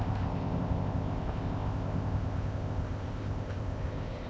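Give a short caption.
Steady city traffic and road noise heard from a moving bicycle, with a strong low rumble under it from the ride.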